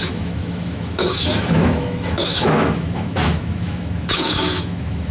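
Metal spatula scraping and clanking against a wok in about five short bursts, over a steady low hum.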